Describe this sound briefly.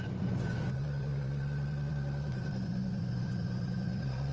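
Jeep Cherokee's engine revving up and down again and again under heavy load as the off-roader climbs a steep muddy slope, with a steady high whine alongside.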